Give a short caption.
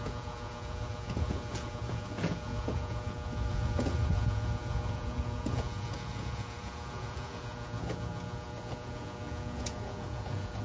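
A steady hum over a low rumble, with a few scattered light clicks and taps as electrical wires are twisted together and pliers are worked at plastic junction boxes.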